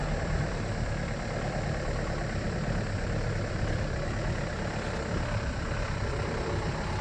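A vehicle's engine running steadily at low speed while it drives along a rough dirt road.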